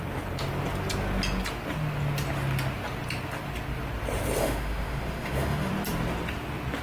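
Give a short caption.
A person eating.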